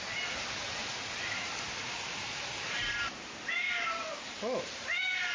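A house cat meowing repeatedly through a door, asking to be let in. The first calls are faint, and from about two and a half seconds in come louder, drawn-out meows about once a second.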